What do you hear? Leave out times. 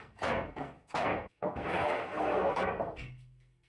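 Rough-sawn oak and ash boards being laid on a wooden workbench: wood scraping on wood.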